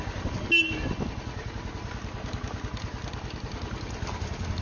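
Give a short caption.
Motorcycle engine running steadily while riding, with a vehicle horn tooting in short beeps.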